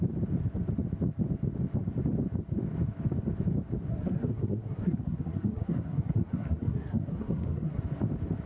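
Wind buffeting the microphone over the steady drone of the tow boat's engine running at towing speed, with the rush of the water and wake.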